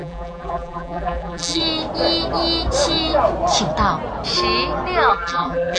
Ministry of Foreign Affairs, Taipei city - Waiting for passport
Waiting for passport, Counter broadcasting, Sony PCM D50 + Soundman OKM II